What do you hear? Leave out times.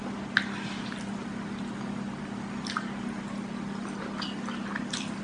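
Close-miked mouth sounds of a person eating rice and spicy squid by hand.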